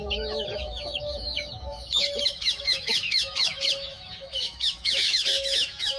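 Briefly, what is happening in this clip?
Desi chickens clucking and calling.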